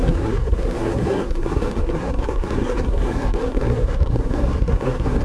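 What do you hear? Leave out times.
Fishing boat's outboard motor running at a steady speed under way, heard from on board: a loud, even drone at constant pitch over a heavy low rumble.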